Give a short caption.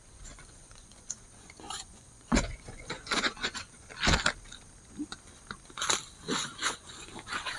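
Split bamboo strips being handled and bent into a shelter frame: irregular knocks, creaks and scrapes as the strips hit and rub against each other and the poles.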